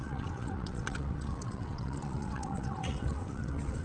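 A French bulldog crunching on raw chicken: scattered sharp bites and crunches. Under them, a faint siren wails, sliding slowly down and back up.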